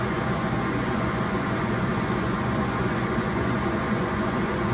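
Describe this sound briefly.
Rebuilt Redsail CO2 laser cutter running while it cuts wood: a steady hum and whir from its exhaust blower, air-assist compressor, water pump and chiller, holding level with no change.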